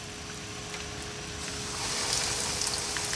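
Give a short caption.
Hot sunflower oil in a skillet sizzles faintly.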